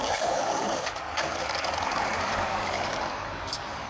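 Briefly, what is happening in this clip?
Skateboard wheels rolling over concrete, a steady rolling noise.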